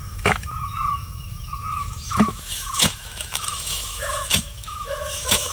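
Hoe blade chopping into soil about five times, each strike a separate sharp thud, as the tubers of Chinese potato (koorka) plants are dug up. A short chirping call repeats faintly behind.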